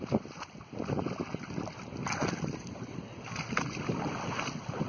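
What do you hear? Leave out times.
Wind buffeting the microphone in uneven gusts, over small waves lapping in shallow seawater.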